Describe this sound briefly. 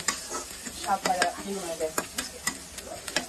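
Stainless-steel spatula stirring and scraping onions and chillies frying in oil in a metal karahi: repeated sharp clacks of metal on the pan over a steady sizzle.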